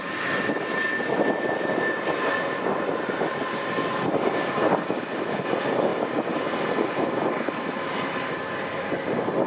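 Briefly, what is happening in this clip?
Airbus A300-600R freighter's Pratt & Whitney PW4158 turbofans running during the landing roll, a steady jet noise with several high whining tones that slowly drift lower.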